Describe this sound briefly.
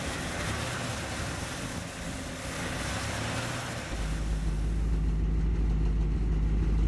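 1958 Ford Fairlane Skyliner engine running at a steady idle, heard from the open engine bay.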